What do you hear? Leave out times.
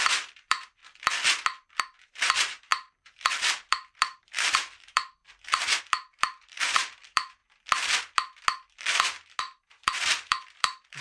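Shekere, a beaded gourd shaker, played in a steady repeating swish rhythm, the 'kachan' accent pattern used in Cuban rumba. Sharp wooden clicks from claves run along with it.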